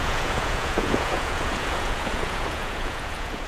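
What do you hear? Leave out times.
Steady wash of surf breaking on a sandy beach.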